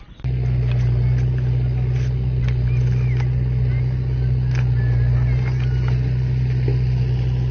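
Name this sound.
engine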